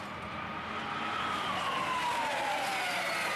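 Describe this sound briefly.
Porsche 911 race car's flat-six engine running hard on the circuit, its pitch rising and falling with the revs and gear changes.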